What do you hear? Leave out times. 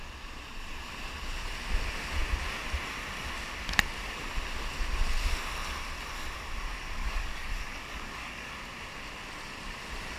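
Whitewater rushing over and around boulders, heard from a kayak running the rapid, with low buffeting on the microphone that swells up several times.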